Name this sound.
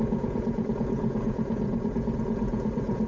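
scooter engine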